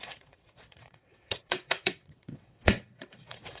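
Folded paper fortune teller being handled in the hands: faint paper rustling, with a quick run of sharp clicks and snaps about one and a half seconds in and one louder snap near three seconds.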